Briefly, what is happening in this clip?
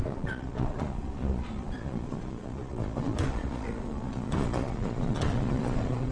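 JR 103 series electric train running, heard inside motor car MoHa 103-406 from above a motor bogie. The DC traction motor and gear hum rises slowly in pitch as the train gathers speed, with the wheels clicking irregularly over rail joints.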